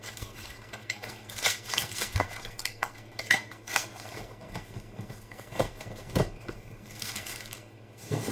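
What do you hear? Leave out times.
Baseball trading cards and their box packaging being handled and opened: irregular clicks, taps and rustles, over a steady low hum.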